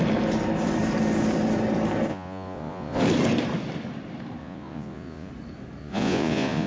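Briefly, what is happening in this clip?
Loud explosive bangs from street clashes.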